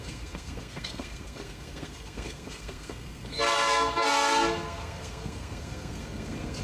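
Diesel locomotive air horn sounding two short blasts, over the faint rolling clatter of passenger cars passing slowly on the rails.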